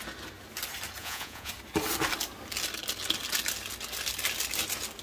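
Clear plastic bag crinkling and rustling as it is handled, with a single sharp knock about two seconds in.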